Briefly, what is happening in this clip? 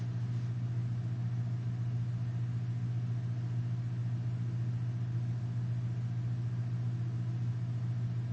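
A steady low hum that does not change, with a few faint overtones.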